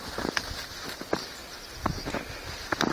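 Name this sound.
footsteps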